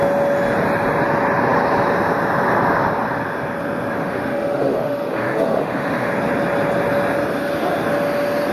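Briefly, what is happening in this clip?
Small Bissell vacuum cleaner running on carpet: a steady whine over a rush of air.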